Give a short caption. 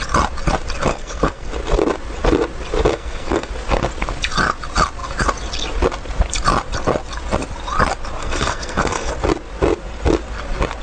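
Hard clear ice being crunched and chewed in the mouth: a dense, unbroken run of sharp cracking crunches.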